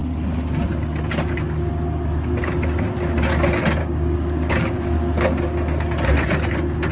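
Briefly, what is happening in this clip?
Caterpillar mini excavator's diesel engine running steadily under load while its bucket scrapes, cracks and crunches through broken concrete slab and dirt, with many short irregular impacts.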